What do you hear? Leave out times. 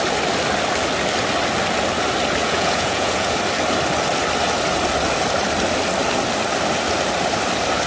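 Mountain creek rushing over rocks, a steady rush of water.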